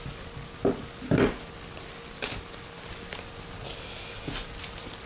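Unpacking noises: a few light knocks and clicks as a plastic computer speaker and its parts are handled on a desk, the loudest about one and a half seconds in. Faint crinkling of a plastic wrapping bag comes near the end.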